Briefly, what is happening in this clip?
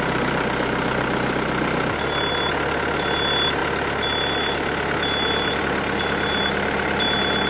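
Yanmar compact tractor's diesel engine running steadily, its sound changing abruptly several times. A high, regular reversing alarm beeps in two long runs.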